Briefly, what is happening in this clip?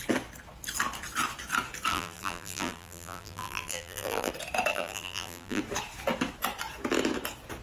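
Hard clear ice being bitten and chewed.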